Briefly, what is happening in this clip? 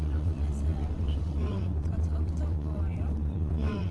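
Loud, steady low rumble of a moving car heard from inside its cabin, with faint voices now and then.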